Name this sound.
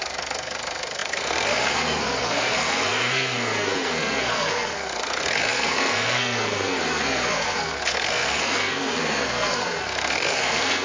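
diesel engine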